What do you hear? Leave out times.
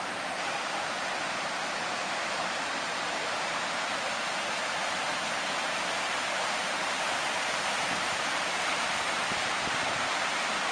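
Rocky stream rushing over small cascades: a steady, even rush of water.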